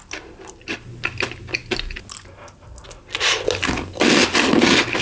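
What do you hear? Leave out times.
Close-miked Oreo cookie being bitten and chewed.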